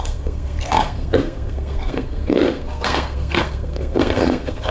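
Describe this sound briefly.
Hard ice being bitten and chewed: a run of sharp, irregular cracks and crunches close to the microphone, over a steady low hum.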